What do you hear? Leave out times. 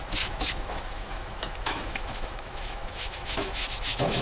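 Thick flat paintbrush scrubbing paint onto textured fabric in quick, scratchy back-and-forth strokes.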